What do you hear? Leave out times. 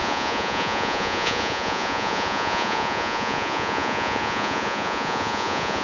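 Shantui crawler bulldozer running steadily under load as it pushes dirt: diesel engine noise with its steel tracks clanking.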